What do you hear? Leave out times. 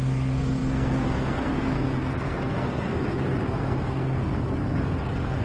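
Small single-engine plane's engine and propeller droning steadily, heard from inside the cabin.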